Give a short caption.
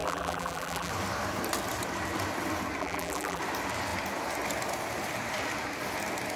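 Model electric locomotive and double-deck passenger coaches running on layout track.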